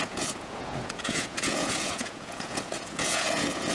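Snow shovels scraping and scooping packed snow, several at once, in irregular rough strokes, with longer scrapes about one and a half seconds in and again near the end.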